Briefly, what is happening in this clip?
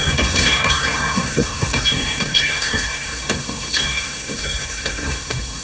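1912 Baldwin-built steam tank locomotive No. 9 rolling slowly along the track with a steady hiss of steam.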